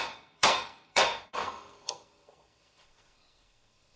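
Big hammer striking a Jeep's stuck steering pitman arm, which is under tension from a pitman arm puller, to shock it loose: about four hard metal-on-metal blows half a second apart, each ringing briefly, the last one weaker.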